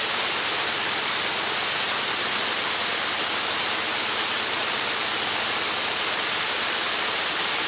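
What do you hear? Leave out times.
Radial engine of a Spirit of St. Louis replica running steadily on the ground, heard as a loud, even rush of propeller and exhaust noise over a faint low hum.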